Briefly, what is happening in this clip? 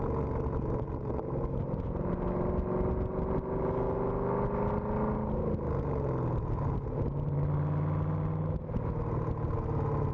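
Chevy Camaro SS 6.2-litre V8 running through a Hooker Blackheart axle-back exhaust with no mufflers, on and off the throttle while being driven.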